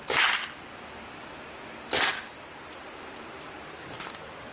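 Two short, sharp shots from a paintball gun, about two seconds apart.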